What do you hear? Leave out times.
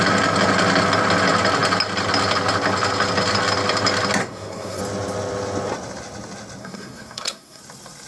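Metal-working lathe running with a four-jaw chuck spinning while an M6 thread is power-tapped into an aluminium block with a hand-held tapping holder.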